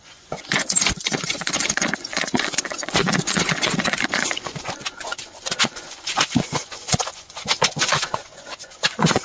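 Irregular clatter of a bicycle's handlebar stem and handlebars being twisted and wrenched back and forth by hand, with clicks, knocks and scrapes of metal as the rusted-in stem resists coming free.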